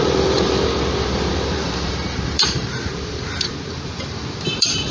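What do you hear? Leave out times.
Irregular sharp metal clinks of a socket wrench and tools against the main bearing cap bolts and cast engine block as the caps are tightened, over a steady workshop hum.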